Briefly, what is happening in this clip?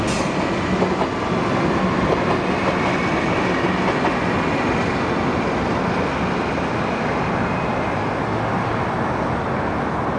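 Suburban electric multiple-unit train running away along the track.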